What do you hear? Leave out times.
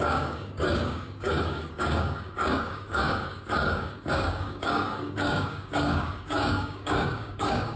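Scissors cutting through cloth: one snip, a short pause.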